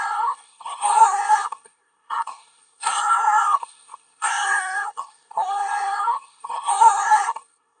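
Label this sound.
baby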